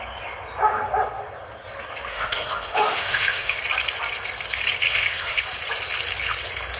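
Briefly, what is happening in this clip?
Heavy rain hissing steadily on a tiled terrace.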